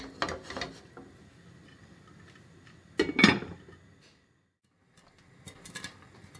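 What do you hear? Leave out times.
Dry corn kernels pour and rattle into a nonstick frying pan.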